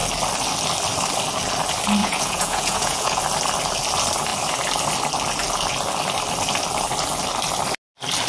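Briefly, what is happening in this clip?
Broth in a pot of alugbati leaves on the stove, boiling with a steady sizzling hiss.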